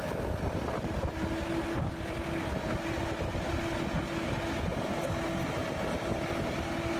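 Diesel engine of a Doosan crawler excavator running steadily while the machine works its boom to free itself from deep mud, with a steady whine over the engine that drops out now and then.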